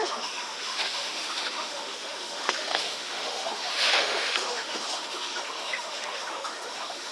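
Water trickling into an aquarium from a hose during a water change, with a louder splash about three and a half seconds in.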